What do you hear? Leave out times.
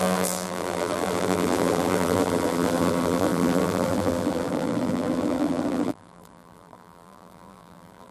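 Class 444 electric multiple unit running in alongside the platform, its traction motors humming with steady tones over wheel and rail noise.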